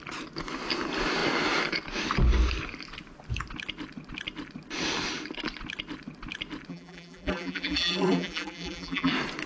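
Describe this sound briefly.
Eating spaghetti with prawns up close: chewing, with a fork and spoon scraping and clicking on the plate now and then.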